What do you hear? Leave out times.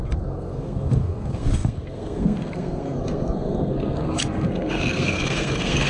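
A Daiwa Crossfire LT 1000 spinning reel being cranked on a retrieve, noisy from poor maintenance, over water lapping and wind on the microphone.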